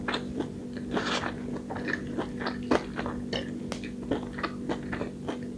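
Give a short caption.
Close-up mouth sounds of someone chewing french fries.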